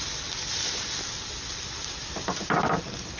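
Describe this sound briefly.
Beef steaks sizzling on a hot cast-iron charcoal grill, a steady hiss.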